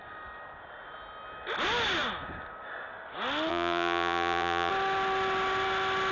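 Electric motor and propeller of a homemade foam RC F-22, heard from on board: a short rev that rises and falls about one and a half seconds in, then the motor spins up and holds a loud, steady whine with several overtones. The propeller is turning backwards, its motor wired in reverse, so it gives the plane no thrust.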